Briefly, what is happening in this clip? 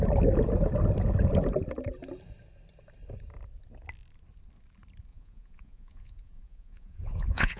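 Scuba diver breathing through a regulator underwater.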